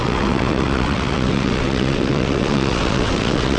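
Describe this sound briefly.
Shallow surf washing in and fizzing over wet sand close by, with wind rumbling on the microphone.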